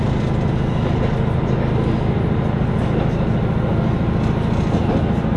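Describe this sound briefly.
Mizushima Rinkai Railway MRT300 diesel railcar running with its engine under power.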